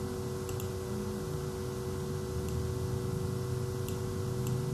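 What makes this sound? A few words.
computer mouse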